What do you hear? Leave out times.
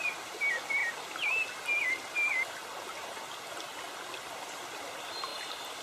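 Steady sound of running water, like a stream, with a bird chirping in three runs of short, quick, falling notes during the first two-thirds.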